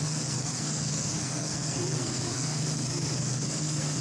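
Steady outdoor background noise: a continuous high-pitched hiss over a low, even hum, with no distinct events standing out.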